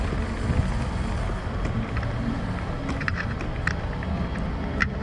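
Steady low rumble of wind and movement on a moving action camera's microphone, with scattered light clicks in the second half.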